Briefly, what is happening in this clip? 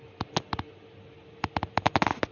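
Handling noise.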